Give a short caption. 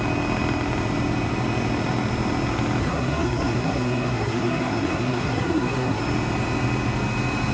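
Helicopter in flight, heard from on board.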